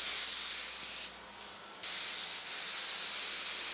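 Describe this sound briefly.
Gravity-feed spray gun with a 1.7 mm tip hissing as compressed air atomizes polyester primer.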